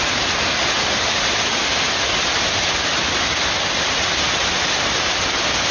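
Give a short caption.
Underground cave waterfall, more than ten metres high, pouring down a rock face: a loud, steady rush of falling water.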